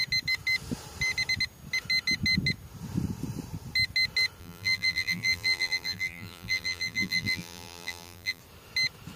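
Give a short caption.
A metal detector gives high, short beeps in quick trains that start and stop, signalling a small metal target in the hole. Under them is soft scraping and rustling of dry soil as the hole is probed with a hand tool.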